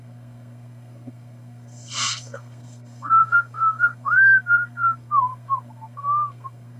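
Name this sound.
whistling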